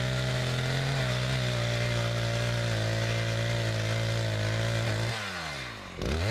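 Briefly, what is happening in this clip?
Chainsaw running at low speed.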